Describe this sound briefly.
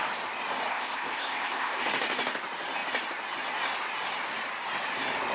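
WAP-7 electric locomotive horn sounding as the train approaches.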